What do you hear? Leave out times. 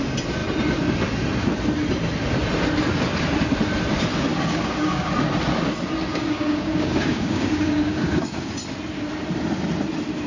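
Double-stack intermodal freight cars rolling past at close range: steady rumble of steel wheels on rail, with repeated clicking from the wheels and a steady low ring.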